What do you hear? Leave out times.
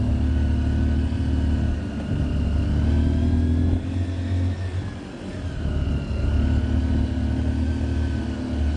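Motorcycle engine pulling along a rough dirt track, its pitch rising and falling with the throttle.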